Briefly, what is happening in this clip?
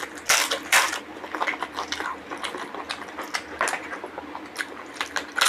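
Close-miked wet chewing and lip-smacking of someone eating rice and mutton curry, with irregular sharp clicks and smacks that come in clusters.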